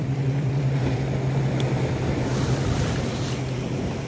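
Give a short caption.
A boat's engine running steadily, a low drone with a fast, even pulse that does not change.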